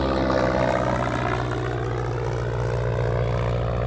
langenfeld-wiescheid, graf von mirbach weg - flugfeld
morgens, abflug eines einmotorigen sportflugzeuges
soundmap nrw: social ambiences/ listen to the people - in & outdoor nearfield recordings